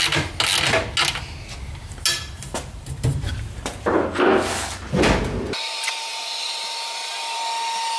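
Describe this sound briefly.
Ratchet tightening the bolts of a turbo exhaust crossover tube.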